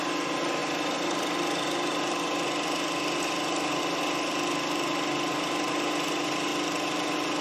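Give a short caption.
Milling machine spindle driving a carbide cutter through a steel lathe parting blade under flood coolant: a steady machining whine with a constant hum beneath it, starting and stopping abruptly.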